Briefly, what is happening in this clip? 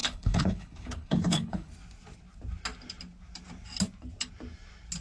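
Irregular metallic clicks and knocks of a hand wrench working a nut loose on an engine's cable fitting, with a few louder clanks.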